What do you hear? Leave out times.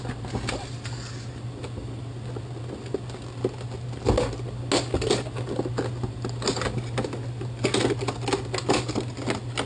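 Cardboard box and clear plastic clamshell packaging being handled and pulled apart, giving irregular clicks, taps and crinkles.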